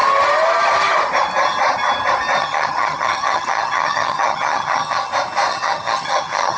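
Sound-equipped HO scale model steam locomotives, Southern 630 and 4501, running double-headed: a steady rhythmic chuffing, about four to five chuffs a second, with a brief wavering tone about half a second in.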